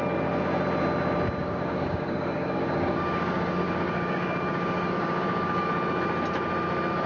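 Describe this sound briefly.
A fishing boat's inboard diesel engine running steadily under way, with a steady high whine over the engine note.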